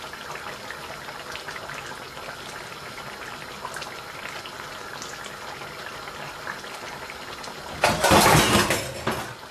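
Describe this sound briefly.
Curry simmering and bubbling in an iron karahi over a gas burner.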